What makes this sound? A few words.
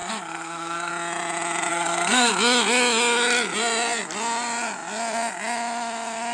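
RC nitro engine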